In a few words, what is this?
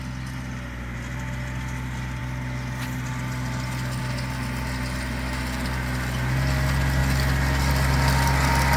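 tractor engine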